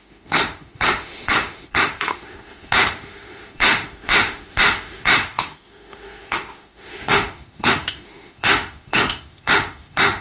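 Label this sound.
hammer on anvil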